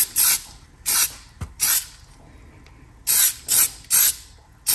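Aerosol can of conformal coating spraying in short hissing bursts, about nine in all, some in quick pairs, as light coats are put on a circuit board.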